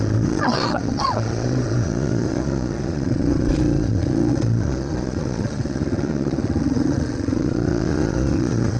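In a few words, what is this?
motorcycle engine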